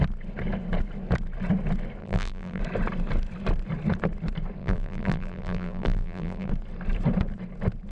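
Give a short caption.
Kiteboard planing across choppy water: water rushing and spraying past, and the board slapping over the chop in frequent short knocks, under a heavy low rumble of wind buffeting the board-mounted camera's microphone.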